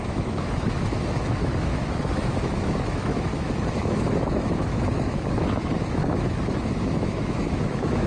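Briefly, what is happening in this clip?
Strong wind buffeting the microphone in a steady low rumble, with surf breaking on the beach behind it.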